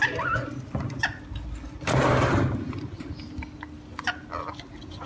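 Rainbow lorikeets in a cage giving small chirps among scattered clicks, with one loud, harsh, noisy burst of about half a second just after one and a half seconds in.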